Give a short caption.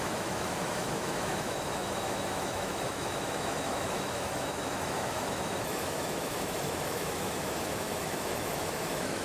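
Steady rushing cabin noise on the flight deck of a C-17 Globemaster III in flight: airflow and jet engine noise, even and unbroken, with a faint high whine that shifts pitch a couple of times.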